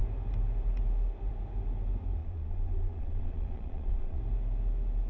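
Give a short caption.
Steady low rumble of a car driving along at road speed, engine and tyre noise heard from inside the cabin.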